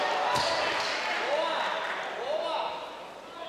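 Crowd in a large hall cheering and shouting, with a single thump about half a second in; the noise dies down near the end.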